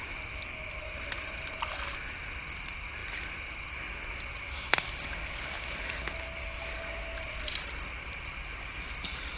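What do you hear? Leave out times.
Steady high chorus of night insects over a low wash of flowing river water.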